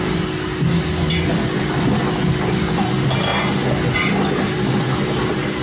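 Pot and utensils at a gas stove: a few clinks and knocks of metal over a steady hiss and a low hum.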